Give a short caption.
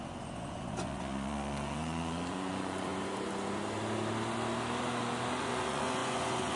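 Timberjack 225 cable skidder's diesel engine revving under load while working its blade behind a stump.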